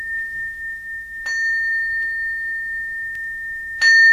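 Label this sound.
bell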